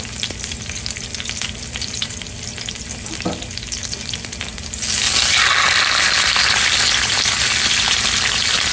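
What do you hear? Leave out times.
Corn tortillas soaked in birria consommé frying in hot oil in a pan.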